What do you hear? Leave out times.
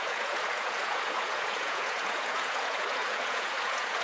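Steady rush of a shallow, stony hill stream.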